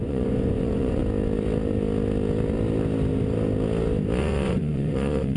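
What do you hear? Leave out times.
Dirt bike engine running under way, its revs rising and falling again and again with throttle and gear changes.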